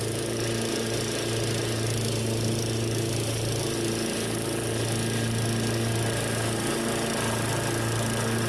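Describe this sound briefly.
Kawasaki FC420V single-cylinder engine on a Scag 36-inch Advantage walk-behind mower running steadily at speed.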